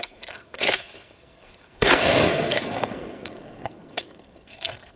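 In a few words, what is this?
shotgun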